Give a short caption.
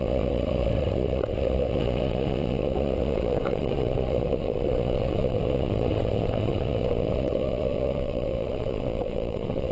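Suzuki V-Strom 650's 645 cc V-twin engine running steadily while riding a dirt track, its pitch shifting a little with the throttle.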